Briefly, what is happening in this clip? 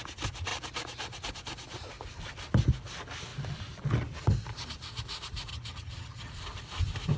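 A sponge rubbing leather conditioner into a leather shoe upper in rapid, continuous strokes, with a few sharp knocks.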